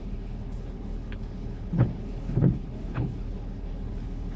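Three quick gulps of someone swallowing a drink, about half a second apart starting two seconds in, the middle one loudest. Under them is the steady low hum of a car's engine idling, heard inside the cabin.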